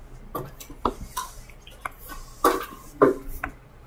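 A few faint, scattered clicks and taps at a computer, as windows are switched and a graphing calculator is opened, over near silence.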